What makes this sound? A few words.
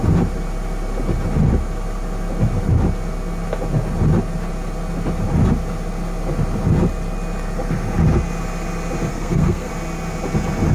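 windscreen wiper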